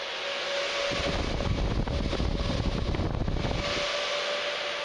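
Cooling fans of a Fossibot F3600 portable power station running hard under more than 1000 W of solar charging: a steady rushing hiss with a faint whine, not quiet. From about a second in until about four seconds in, a loud fluttering low rumble rises under it.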